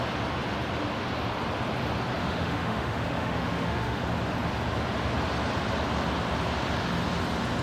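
Steady outdoor city background: a constant rush of distant traffic with a faint low hum, unchanging throughout.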